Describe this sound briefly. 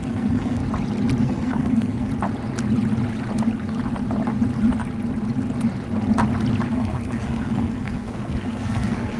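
Small waves lapping on open water, a steady wash with scattered small knocks and splashes.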